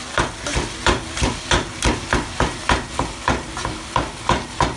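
Wooden spoon repeatedly knocking and scraping against a nonstick pan while breaking up and stirring ground beef, about three sharp knocks a second.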